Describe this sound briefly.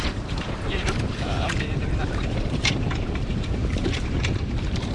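Steady low rumble of wind buffeting the microphone aboard a small outrigger boat in rough weather, with scattered sharp clicks and knocks throughout.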